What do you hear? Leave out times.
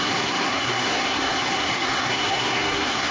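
Steady hiss of room tone with a faint, thin high whine held throughout; no machine is being run.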